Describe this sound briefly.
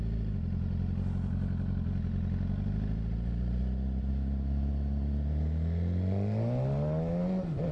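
BMW S1000RR's inline-four engine heard from the rider's seat.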